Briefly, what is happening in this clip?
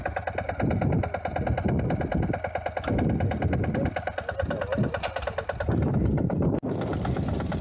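Mini walk-behind tiller's engine running steadily while the machine pulls a plough.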